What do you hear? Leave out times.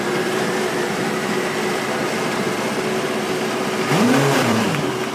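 BMW M8 GTE's P63/1 twin-turbo V8 race engine running just after its first start.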